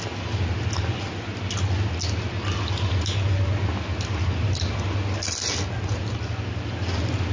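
Close mouth sounds of eating fuchka (pani puri): wet squishing and crunching as the crisp puri shells filled with spiced water are chewed, with scattered sharp clicks and a louder burst about five and a half seconds in, over a steady low hum.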